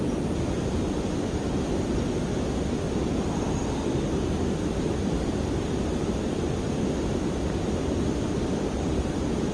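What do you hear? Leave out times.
Steady rushing outdoor noise with no clear pitch, like wind or running water.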